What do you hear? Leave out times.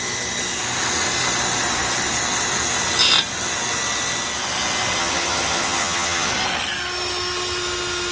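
Power drill spinning a wire brush against a rusty steering knuckle, scrubbing the rust away.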